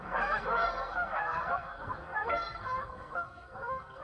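A flock of geese honking over and over, many short calls overlapping, thickest in the first couple of seconds: the birds are agitated.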